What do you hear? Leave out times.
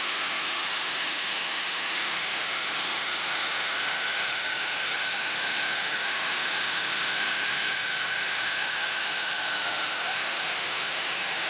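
CNC gantry plasma cutting machine's single plasma torch cutting steel plate: the arc and its gas jet make a steady, high hiss without a break.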